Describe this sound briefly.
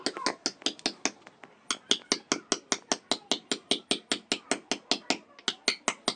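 Hammer tapping a steel chisel against a stone grinding roller (the pestle of a shil-nora spice grinder), dressing pits into its surface.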